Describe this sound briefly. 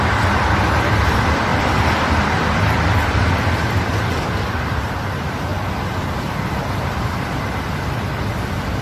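Steady road traffic noise, a low rumble and hiss.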